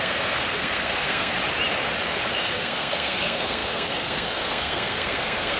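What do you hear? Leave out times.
Mountain waterfall cascading over granite rock ledges, a steady rush of water. Small birds chirp in short, repeated high calls throughout.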